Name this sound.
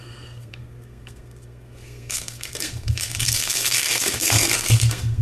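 foil wrapper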